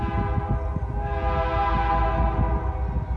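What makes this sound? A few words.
train horn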